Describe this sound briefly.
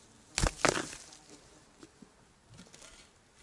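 Hand digging in earth: a dozen or more sharp thuds and knocks at uneven intervals as clods of soil and turf are pulled out and dropped, with insects buzzing faintly behind.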